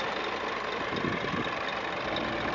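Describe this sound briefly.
Scania R 490 truck's 13-litre straight-six diesel engine idling steadily.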